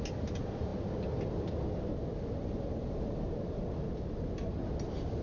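Steady low rush of wind and water around a sailboat under way in strong wind, heard from inside the sheltered cockpit, with a few faint clicks of a spoon against a bowl.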